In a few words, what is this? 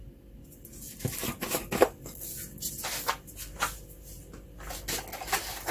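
sugar canister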